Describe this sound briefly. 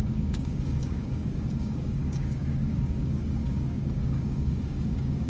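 Steady low rumble inside the cabin of an Airbus A350-900 taxiing before takeoff: its Rolls-Royce Trent XWB engines at low thrust, together with the cabin air, with a few faint taps.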